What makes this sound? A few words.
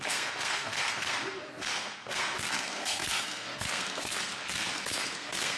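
rifle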